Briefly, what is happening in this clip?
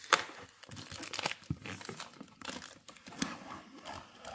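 Yellow adhesive tape being peeled and torn off a cardboard box, with irregular crinkling and ripping.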